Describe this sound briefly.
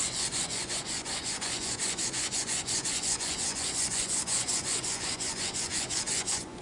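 Wet sanding of an aluminum beam with 320-grit silicon carbide abrasive paper soaked in mild phosphoric acid conditioner.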